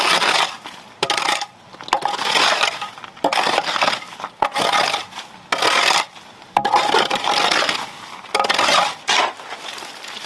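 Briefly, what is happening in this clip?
A few scattered knocks of wood being handled.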